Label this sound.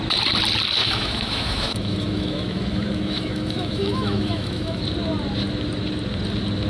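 splash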